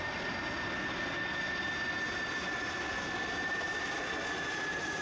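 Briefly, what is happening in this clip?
Jet airliner engines running, with a steady rumble.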